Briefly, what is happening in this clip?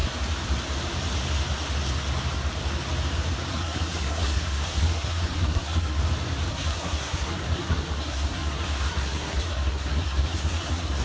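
Wind buffeting the microphone as a steady low rumble, over the wash of harbour water.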